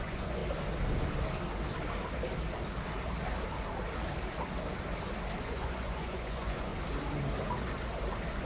Aarau, Rathausgasse, Night, Schweiz - Nachtbus
While during the evening walks the busses were absent, now one crosses the recording
Aarau, Switzerland, 28 June 2016